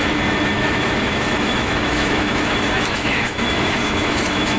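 Engine-room machinery running: a loud, steady drone of noise with a few constant high tones on top.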